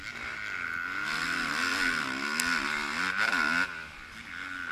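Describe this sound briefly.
Yamaha YZ250F four-stroke single-cylinder motocross engine at racing throttle. It revs up and down, climbing in pitch through the gears, and is chopped off and opened again several times.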